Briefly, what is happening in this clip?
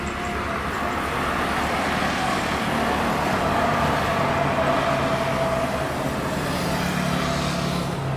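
Twin-engine jet airliner taxiing at idle thrust, a steady rumble that swells and fades a few times, mixed with passing road traffic.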